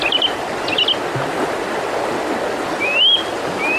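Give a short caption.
Steady rush of flowing stream water, with small-bird calls on top.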